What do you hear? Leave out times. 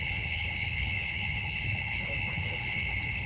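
Insects droning in a steady high whine.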